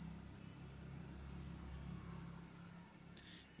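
Crickets trilling in one steady, high, continuous tone, with a faint low hum underneath.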